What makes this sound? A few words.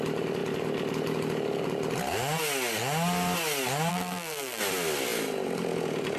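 chainsaw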